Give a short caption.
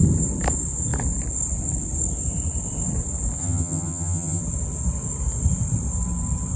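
Steady, high-pitched chorus of night insects such as crickets.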